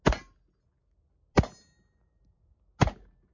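Three semi-automatic pistol shots, spaced about one and a quarter to one and a half seconds apart, each a sharp crack with a short ringing tail.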